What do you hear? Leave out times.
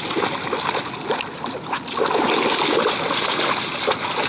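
Dogs wading and splashing in lake shallows.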